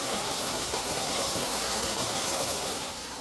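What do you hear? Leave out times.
Water gushing from a 10 HP solar tube well's delivery pipe and spilling through a brick tank into the irrigation channel.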